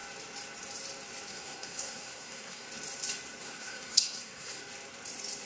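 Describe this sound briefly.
Film slitting-rewinding machine running on a roll of 36-micron clear polyester film.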